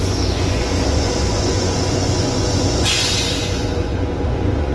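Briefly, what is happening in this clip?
Steady rumble of an M7 commuter railcar in motion, heard inside its small restroom.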